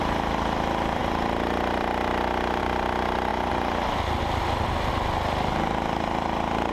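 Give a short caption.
Motorized bicycle's small engine running steadily under way.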